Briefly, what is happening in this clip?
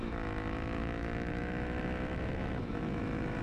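Suzuki DR-Z400SM's single-cylinder four-stroke engine through an FMF PowerCore 4 exhaust, pulling under way.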